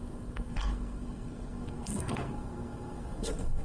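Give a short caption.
Light, scattered clicks and taps of small metal watch parts and tweezers on a watchmaker's bench while the mainspring barrel is handled, about half a dozen separate ticks.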